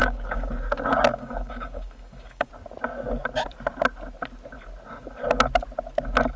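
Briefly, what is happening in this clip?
Underwater recording.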